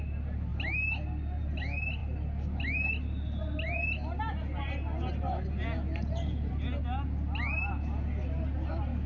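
A short, high chirp that rises and then levels off, repeating about once a second, over scattered voices and a steady low hum.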